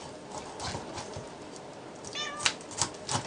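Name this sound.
cat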